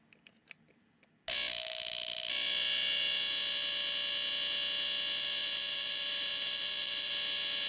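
A few light clicks from handling a bare smoke detector circuit board. About a second in, its alarm goes off: one loud, steady, high-pitched tone, unbroken for about seven seconds, then it cuts off suddenly.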